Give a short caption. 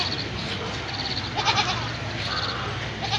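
Goats bleating: several short, quavering calls over a steady low hum.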